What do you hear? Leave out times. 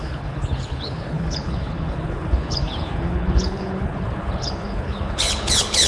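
Small birds chirping outdoors, with short high calls scattered throughout over a steady low background rumble.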